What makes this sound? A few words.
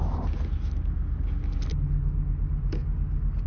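camera shutter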